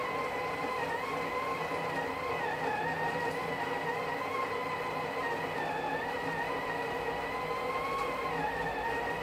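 Gevi GECGI406B-U burr coffee grinder running and grinding beans at a fine espresso setting, a steady whine that wavers slightly in pitch. It cuts off by itself near the end as its 10-second timer runs out.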